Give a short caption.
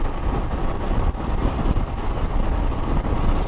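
Royal Enfield Himalayan motorcycle under way: steady engine and road noise mixed with wind rushing over the microphone, without any sudden change.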